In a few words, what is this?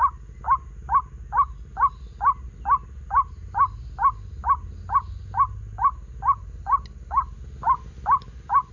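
bird call playback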